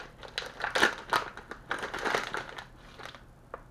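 Plastic bag of soft-plastic fishing worms crinkling in the hands as it is opened, in irregular bursts for about three seconds, loudest about a second in, then a single small click near the end.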